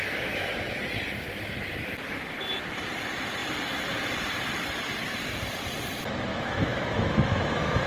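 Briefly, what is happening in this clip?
Outdoor ambience of a wet town street: traffic with passing vehicles and a murmur of voices.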